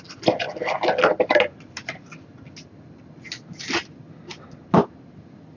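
Baseball trading cards and a plastic card holder being handled: faint rustling, sliding and light clicks, with one sharper tap about five seconds in.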